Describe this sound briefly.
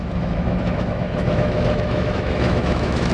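Y-class diesel locomotive running under power.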